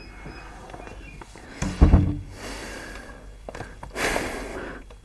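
A heavy front door thuds shut about two seconds in, followed by quiet footsteps on a hard floor and a short breathy exhale a little after four seconds.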